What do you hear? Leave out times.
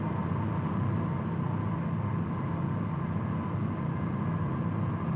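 Short Sunderland flying boat in cruise, heard inside from the flight deck: the steady drone of its four piston engines, a dense low rumble with a thin higher hum, unchanging throughout. An old recording transferred from a 78 rpm disc.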